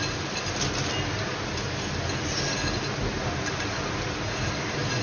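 Crisp deep-fried hakka noodles crackling in a few quick clicks as fingers press them on the plate, about a second in, with a brief rustle of the noodles near the middle, over a low steady hum.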